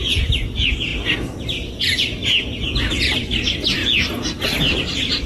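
A flock of purple martins calling in flight: a continuous chatter of many short, high chirps, overlapping and often falling in pitch.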